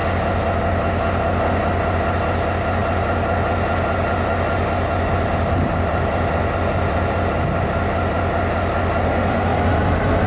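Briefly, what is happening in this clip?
NIR 111 Class diesel locomotive's EMD two-stroke engine running steadily as the loco creeps along with a rake of ballast hoppers, with a thin high whine over the engine throb.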